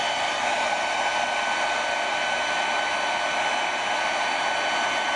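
Electric heat gun running steadily: a continuous blowing hiss from its fan with a faint high whine. It is warming the adhesive under a plastic trim piece to soften it.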